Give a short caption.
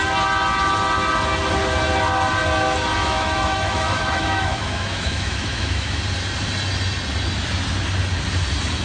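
Freight train rolling past with a steady rumble and rattle of cars on the rails.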